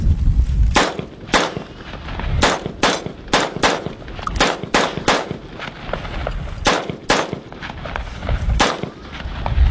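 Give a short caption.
Unsuppressed AR-15-style semi-automatic carbine firing a string of about fifteen single shots.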